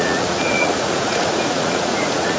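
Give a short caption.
Shallow river running over rocks and around the wader's legs: a steady rush of flowing water, with a few faint short high chirps.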